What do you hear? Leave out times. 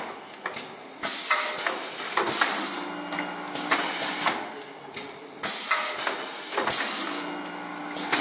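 Automatic filling and closing machine for plastic shell containers of tooth powder working in repeated cycles: many sharp clacks and knocks of shells and metal parts.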